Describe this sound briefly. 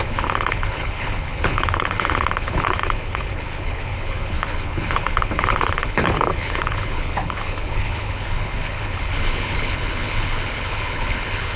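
Spice mixture sizzling as it fries in a granite-coated wok, with a wooden spatula scraping and stirring it in bouts.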